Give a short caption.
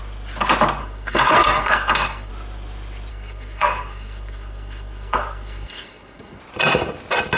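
Irregular clinks and knocks of hand tools and metal parts being handled on a workbench, coming in scattered clusters with short pauses between them.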